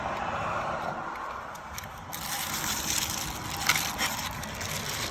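Plastic bag and cardboard parts boxes being handled, crinkling and rustling with a few light clicks, louder and hissier from a little over two seconds in.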